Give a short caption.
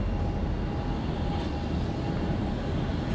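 Steady rumble and rushing noise of a moving vehicle.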